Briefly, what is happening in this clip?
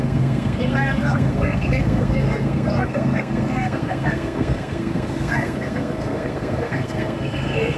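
A vehicle's engine running steadily while moving, with wind noise on the microphone. Short high tones sound now and then over it.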